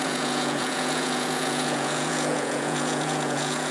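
Countertop blender motor running steadily, blending a green smoothie in its jug, with a constant hum and whir. This is the final blend of the smoothie.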